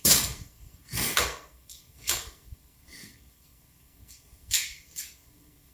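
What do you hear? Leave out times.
Magna-Tiles magnetic building tiles clacking as they are set one by one onto a tall stack.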